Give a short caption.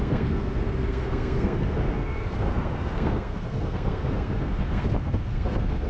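Off-road vehicle driving on a dirt track, heard from a microphone mounted outside on its body: wind buffeting the microphone over a steady low rumble of engine and tyres.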